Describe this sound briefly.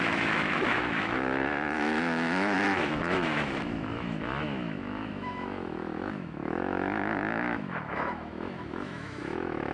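Motocross bike engine heard from on board, revving up and dropping back again and again as the rider accelerates and shifts along the dirt track.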